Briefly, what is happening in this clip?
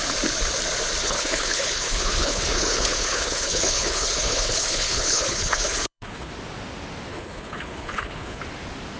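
River water rushing and gurgling over a shallow riffle around a drifting kayak, with uneven low rumbling underneath.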